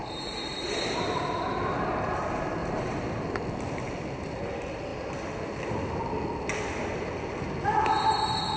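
Sound of roller hockey play: a steady din of skate wheels rolling on the rink floor, with a couple of sharp knocks of stick or ball. A brief high tone sounds about half a second in and again near the end, and a voice calls out near the end.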